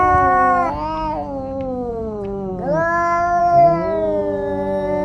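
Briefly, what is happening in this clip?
Two domestic cats caterwauling at each other in a face-off: a run of long, wavering yowls that rise and fall in pitch, one after another with short pauses. These are the threat yowls of a territorial standoff between the cats.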